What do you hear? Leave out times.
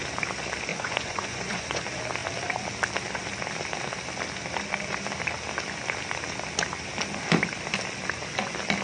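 Battered banana slices deep-frying in hot oil.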